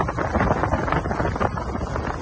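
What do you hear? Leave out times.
Wind buffeting the microphone and water rushing past the hull of a small fishing boat under way, a dense, gusty noise with no clear motor tone.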